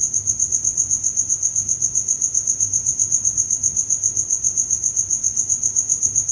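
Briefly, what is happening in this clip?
An insect trilling steadily on one high pitch with a fast, even pulse, like a cricket, over a faint low hum.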